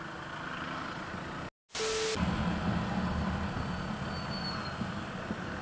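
Motorcycle engine running steadily under way in traffic, with road and wind noise. The sound cuts out completely for a moment about two seconds in, then comes back louder.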